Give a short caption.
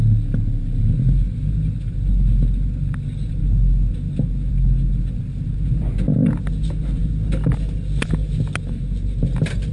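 Inside the cab of a 1989 VW T3 Syncro driving slowly over a rough forest track: the engine runs with a low drone while the body and its load knock and rattle over bumps.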